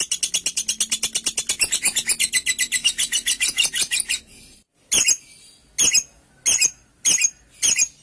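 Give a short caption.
Lovebird ngekek.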